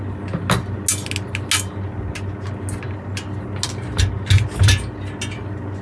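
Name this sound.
metal tools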